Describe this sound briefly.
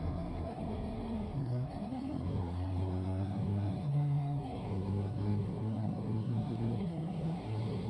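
Motorcycle engine running on the road.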